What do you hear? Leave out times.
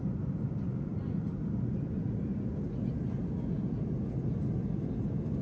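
Steady cabin noise of an Airbus A330-200 airliner in flight, a low engine and airflow rush heard inside the cabin.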